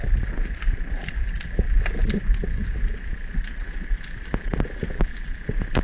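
Underwater sound of a coral reef: irregular sharp clicks and crackles over a low rumble, with a few louder clicks in the last two seconds.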